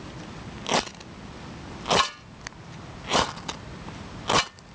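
Magnesium fire starter's spark rod struck four times, short sharp scrapes a little over a second apart, throwing sparks to light birch-bark tinder.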